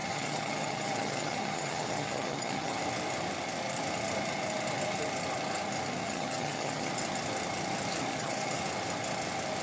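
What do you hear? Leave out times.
Epilog laser cutter running a vector cut through a wooden sheet: a steady mechanical whir with a constant high whine throughout.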